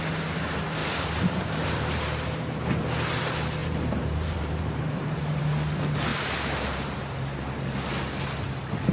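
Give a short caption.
Wind buffeting the microphone and water rushing and splashing past a motorboat's hull, with the boat's engine droning low underneath.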